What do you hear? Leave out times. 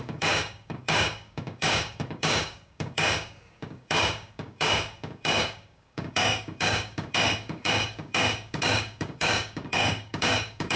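Hammer striking a SlapperTapper, a paintless-dent-repair slapper held against a car door's sheet metal, to knock down a crown (high ridge) at the top of the door.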